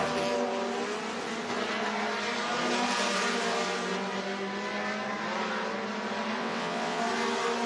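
Pure Pony dirt-track race cars with four-cylinder, Pinto-style engines running laps, with a steady engine note that swells briefly about two and a half seconds in as a car comes closer.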